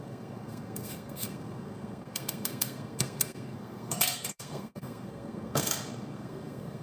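Metal mesh strainer clinking and knocking against a glass jar and a stainless steel bowl as the pomegranate pulp is knocked out of it: a run of sharp light clinks, then two louder knocks around three and a half and five and a half seconds in.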